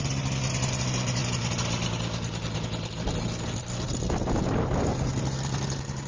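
Ultralight trike's propeller engine idling steadily as the trike taxis on the sand. A brief rush of wind noise comes about halfway through.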